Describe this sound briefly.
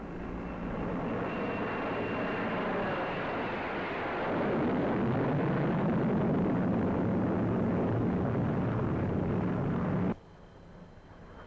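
Avro 707 delta-wing jet, with its single Rolls-Royce Derwent turbojet, flying past.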